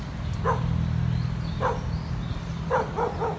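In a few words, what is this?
dog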